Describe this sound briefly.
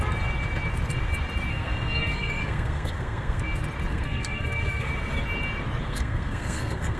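Shell of a cooked shrimp crackling and snapping in small sharp clicks as it is peeled by hand, over a steady low rumble.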